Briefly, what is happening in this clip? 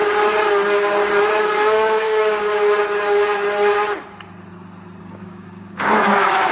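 Hand-held stick blender running in a jug of tomato soup, blending it smooth.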